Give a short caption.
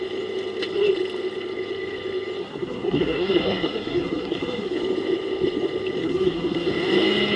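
A steady mechanical hum.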